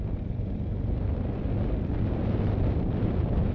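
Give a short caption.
BMW F800 GS motorcycle's parallel-twin engine running steadily at low riding speed, its level swelling and easing with the throttle, with wind buffeting on the microphone.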